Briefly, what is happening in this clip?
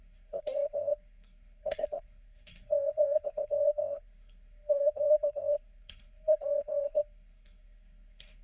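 Morse code practice audio: a 600 Hz sidetone keying random characters at 18 wpm.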